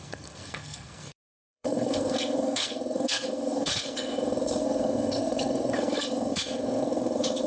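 Sharp metallic taps and clicks in a workshop, over a steady mechanical drone that starts after a half-second dropout about a second in.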